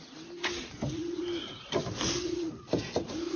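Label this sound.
pigeon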